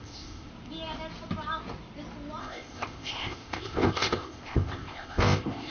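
A dog tearing and biting a corrugated cardboard box: a few sharp rips and crunches about three and a half seconds in, and the loudest crunch of cardboard about five seconds in.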